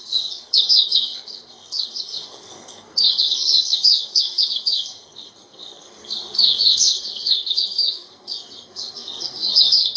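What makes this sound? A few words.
white-eye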